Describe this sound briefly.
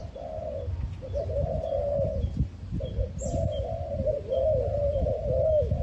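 Spotted doves cooing: low coo phrases repeated almost without pause, over a low rumble.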